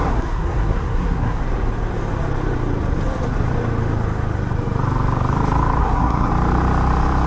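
Yamaha R15 V3's 155 cc single-cylinder engine running as the bike rides along, heard from the rider's seat under a steady rushing noise. The engine note settles into an even pitch about four and a half seconds in.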